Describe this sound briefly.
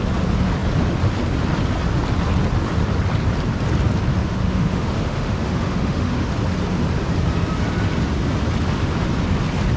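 Spa pool water jets churning and bubbling, with a small cascade splashing into the pool.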